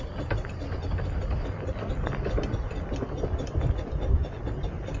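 12¼-inch gauge miniature steam train running along the track with a rapid, uneven clicking of its wheels and running gear over a low rumble, fading as it draws away.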